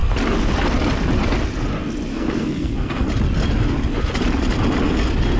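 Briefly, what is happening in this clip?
Mountain bike descending a dirt freeride trail, heard from a camera riding along: a steady rumble of wind and tyres on the ground, broken by frequent knocks and thuds from bumps and landings.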